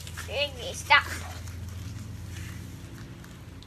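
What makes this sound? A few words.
baby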